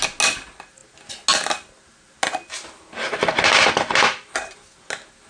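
A metal spoon clinking and knocking against a stainless steel pot while ratatouille is spooned into a glass canning jar through a funnel, with a longer scrape about three and a half seconds in.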